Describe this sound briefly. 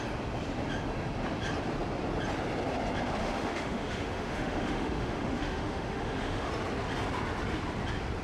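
Double-stack container well cars of a freight train rolling past: a steady rumble of steel wheels on rail.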